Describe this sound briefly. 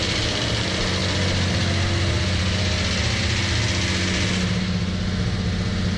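Datsun 280Z's rebuilt L28 straight-six running steadily at a raised break-in idle, above its normal 800 rpm.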